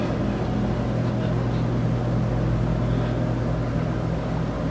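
Steady low mechanical hum with a droning tone, heard inside a railroad dome passenger car.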